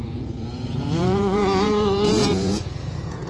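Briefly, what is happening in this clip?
Motocross dirt bike engines revving up and down as they ride the track, the pitch climbing and falling with each throttle and gear change.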